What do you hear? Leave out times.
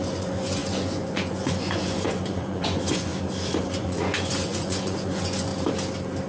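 Wooden rolling pin rolling out a small ball of dough on a wooden board: quiet rolling with irregular light knocks and clicks as the pin is pushed back and forth. A steady low hum runs underneath.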